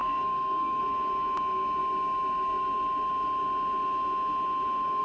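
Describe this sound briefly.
NOAA Weather Radio warning alarm tone, one long steady single-pitched beep, played through a Midland weather alert radio's speaker. It signals that a warning is about to be read, here a severe thunderstorm warning.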